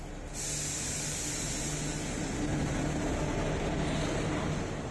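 Passenger train running past close along a station platform: a loud rush of noise starts suddenly about half a second in, over a steady low hum, and is loudest about three to four seconds in before easing off.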